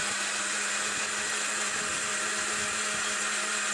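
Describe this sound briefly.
Ricco electric mixer grinder running at a steady speed, its motor whirring with a constant hum as it grinds dried red chillies into a wet paste.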